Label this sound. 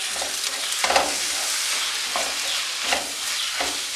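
frying food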